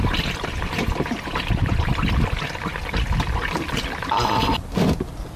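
Hot engine oil draining from a Nissan 350Z's oil pan and splashing into a drain pan, an uneven spattering pour.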